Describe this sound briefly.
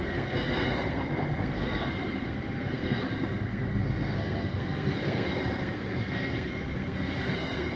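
Container wagons of a long freight train rolling past close by: a steady rumble of wheels on rail with a few sharp clicks.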